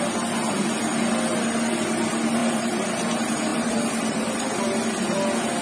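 Electric hair clippers buzzing steadily at one even pitch.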